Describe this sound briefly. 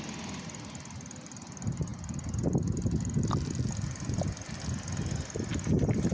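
Wind buffeting the phone's microphone while riding a bicycle.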